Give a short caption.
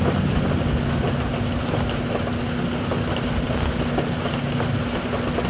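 Steady rain falling.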